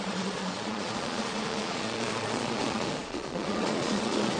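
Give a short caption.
LGB G-scale model tram running on its track.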